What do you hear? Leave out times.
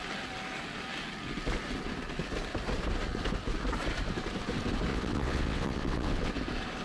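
Mountain bike rolling over a rough trail, with tyre noise and wind on the microphone and frequent knocks and rattles as the bike goes over bumps.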